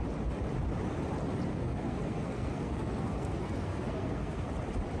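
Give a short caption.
Seashore ambience: a steady wash of small waves on the rocks, with wind on the microphone.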